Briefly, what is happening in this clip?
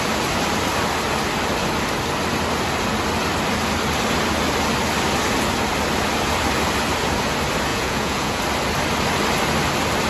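A rain shower falling steadily with some wind, heard as an even, unbroken hiss.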